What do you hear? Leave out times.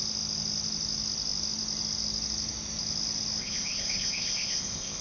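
Night insect chorus: crickets give a steady, high, continuous trill.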